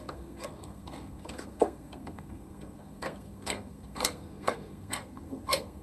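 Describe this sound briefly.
Ratchet driver clicking as it turns the spring nuts on a motorcycle clutch pressure plate.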